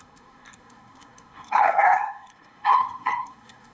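Norwich Terrier giving one bark about two seconds in, then two short, high yips close together.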